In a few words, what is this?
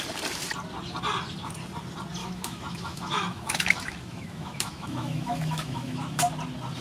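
water splashing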